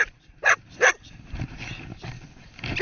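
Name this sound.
dog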